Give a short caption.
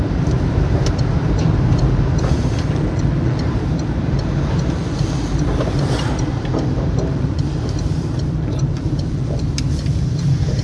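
Car on the road: a steady low rumble of engine and tyres, with a few faint clicks.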